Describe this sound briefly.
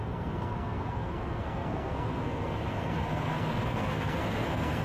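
A steady hissing, splashing noise on the metal trailer roof overhead, heard from inside the trailer, that sounds like someone urinating up there; its cause is unknown. A low steady hum runs under it.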